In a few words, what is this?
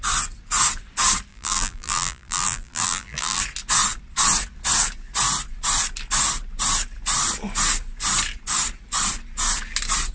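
spray can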